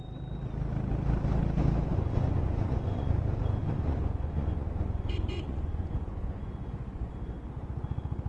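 Honda H'ness CB350's single-cylinder engine running under way in traffic, picking up about half a second in and easing off near the end. A vehicle horn sounds briefly about halfway through.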